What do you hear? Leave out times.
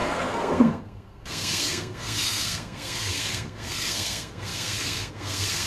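Block plane being pushed along the edge of a wooden worktop to cut a chamfer: a light knock, one longer stroke.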